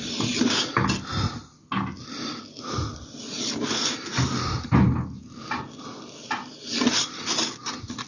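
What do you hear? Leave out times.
Snap-off utility knife blade cutting through a sheet of 5 mm XPS foam: a string of scratchy, squeaky cutting strokes that stop and start with short pauses between them.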